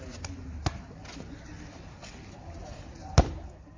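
A football thudding hard once, about three and a half seconds in, with a faint knock about a second in.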